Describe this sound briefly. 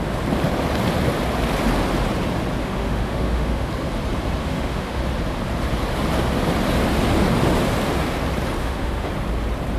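Ocean surf.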